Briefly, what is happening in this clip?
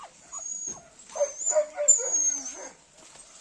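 A dog whining and yelping in short calls whose pitch bends up and down, with thin high chirps from small birds or chicks.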